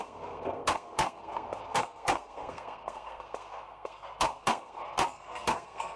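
Handgun fired rapidly in close pairs of shots, about ten shots in all, with a pause of about two seconds in the middle, and steel plate targets clanging as they are hit.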